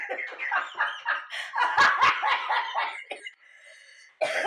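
A woman laughing hard in loud, rapid bursts, breaking off about three and a half seconds in, with one more short burst near the end.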